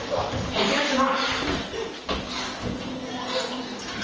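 Voices making sounds without clear words, with a few short thumps from two actors grappling on a stage floor.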